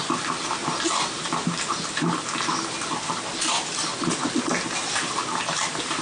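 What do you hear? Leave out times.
Dog eating from a bowl: faint continuous chewing and mouth noises, with a few sharper clicks spread through.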